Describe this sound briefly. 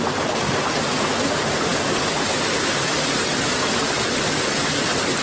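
Small mountain brook rushing steadily over rocks and down a little cascade.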